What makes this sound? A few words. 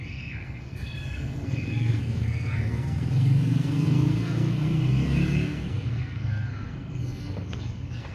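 bird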